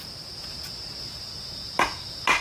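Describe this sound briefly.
Machete chopping bamboo.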